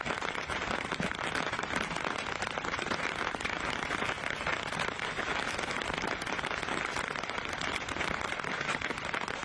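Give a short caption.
Steady rain pattering on the canopy tarp overhead, a dense crackling patter.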